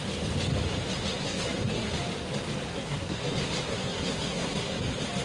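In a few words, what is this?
freight train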